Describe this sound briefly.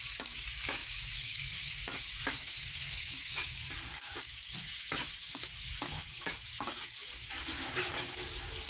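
Chopped garlic and red onion sizzling in hot oil in a nonstick pan, with a spatula stirring and scraping against the pan in short strokes.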